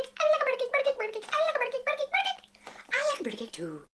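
A high-pitched voice making quick, choppy, wordless sounds, with a steady low hum underneath; the sounds thin out and stop near the end.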